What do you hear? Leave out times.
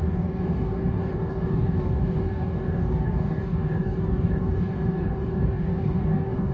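Airbus A320's CFM56 turbofan engines at taxi idle, heard inside the cabin: a steady whine over a low rumble.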